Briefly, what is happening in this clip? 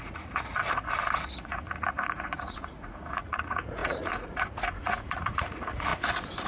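Rapid, irregular metal clicking and light scraping as the oil drain plug bolt is screwed back into the oil pan by hand and with a wrench.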